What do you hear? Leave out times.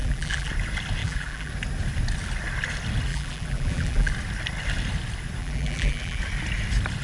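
Moving river water washing and splashing around a raft, over a steady low rumble.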